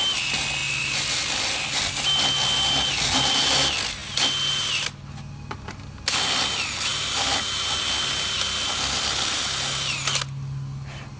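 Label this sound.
drill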